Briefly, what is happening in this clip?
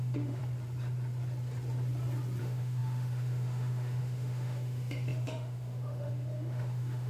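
Chopped garlic sizzling in hot oil in an aluminium pot, stirred and scraped with a steel ladle, over a steady low hum.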